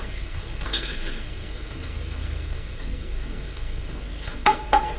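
Neem flowers frying in ghee in a nonstick pan, stirred with a wooden spatula: a steady sizzle and scrape, with a few sharp clicks of the spatula, two of them near the end, over a low steady hum. The flowers are in the last stage of frying, until they change colour.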